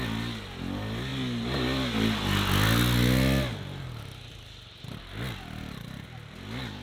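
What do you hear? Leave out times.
KTM RC 390's single-cylinder engine revving hard, its pitch climbing and falling again and again as the bike is throttled through a drift attempt.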